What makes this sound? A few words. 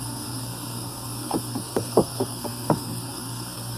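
tapping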